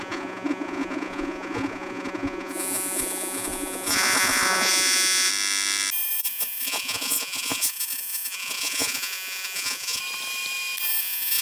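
AC TIG welding arc on aluminum buzzing in several short bursts in the second half, as 6061 aluminum bungs are tacked onto a cast aluminum intercooler. Before that there is a steady hum, with a loud hiss lasting about two seconds.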